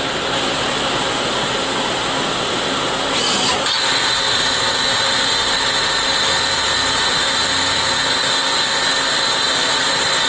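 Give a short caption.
Citizen A20 VII Swiss-type CNC lathe running with its high-speed spindle at 25,000 rpm, micro-drilling a small part with a .02-inch drill: a steady machine noise with a high whine over a lower hum.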